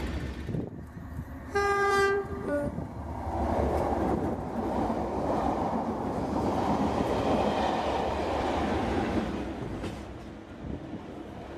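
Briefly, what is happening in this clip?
Class 37 diesel locomotive's engine drone.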